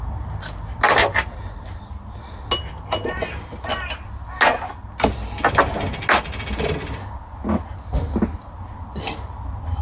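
Metal-on-metal clinks and taps as tools and a copper boiler tube are handled on a mini mill's table: three sharp, loud clinks among lighter taps and rattles, over a low steady hum.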